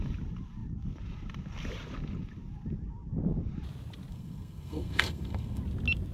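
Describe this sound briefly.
Wind buffeting the microphone as a steady low rumble.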